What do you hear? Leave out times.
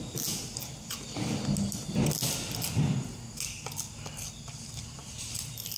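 Plastic snack packets rustling and crinkling in handling, with crunching as crisps are eaten.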